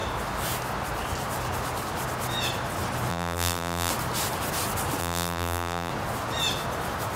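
Paint being rubbed across a large painting board, a soft steady scrubbing over background noise. Three short high chirps sound over it: one near the start, one about two and a half seconds in and one about six and a half seconds in.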